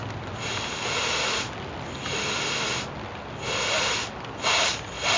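Compressed air hissing in a series of short bursts, roughly one a second, as it is blown into a submerged radiator to pressurize it and find pinhole leaks.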